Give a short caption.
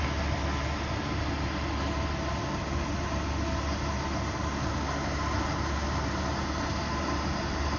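Steady mechanical hum with a strong low drone and a few steady whining tones, unchanging throughout.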